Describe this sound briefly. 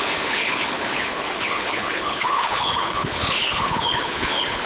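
Several birds chirping, with short warbled notes and brief high falling calls scattered through, over a faint steady outdoor hiss.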